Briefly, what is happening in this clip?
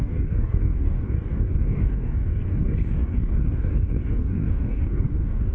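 Yamaha Ténéré 250 motorcycle cruising steadily at about 90 km/h, its single-cylinder engine running under a constant rush of wind noise.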